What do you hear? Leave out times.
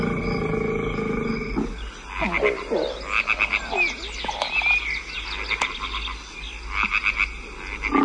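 Frogs croaking in a steady chorus, with big cat growls and roars at intervals.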